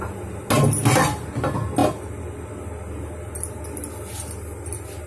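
A rolling pin clattering and knocking against a board as it is picked up and set down: a short burst of clatter about half a second in, then one sharp knock, with a few light taps near the end. A steady low hum runs underneath.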